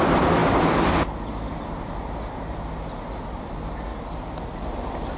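Steady vehicle noise, loud at first, that cuts off suddenly about a second in, leaving a faint, even outdoor background.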